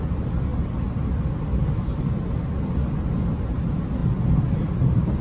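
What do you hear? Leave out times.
Steady low rumble of a Tze-Chiang express train in motion, heard from inside the passenger car.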